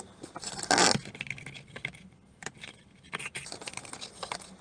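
Cardboard being handled: light scrapes and rubs as the folded case is pressed and slid across a cutting mat, with a louder scrape about a second in and a quiet spell in the middle.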